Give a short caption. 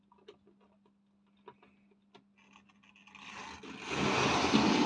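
Tri-ang model railway locomotive's electric motor whirring as it runs on the track.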